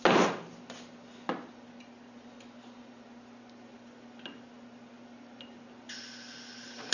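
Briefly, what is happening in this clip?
Gas-shielded MIG wire-feed welder on a low setting laying a tack weld on steel: after a steady hiss begins.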